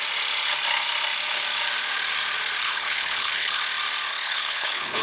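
A ratchet wrench working a rusty bolt loose on an old truck engine during engine removal, giving a steady run of mechanical clatter that cuts off about five seconds in.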